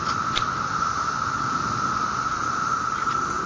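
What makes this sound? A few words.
cicadas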